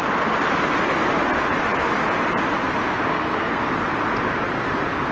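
Road traffic: a steady, even noise of cars driving along a busy street.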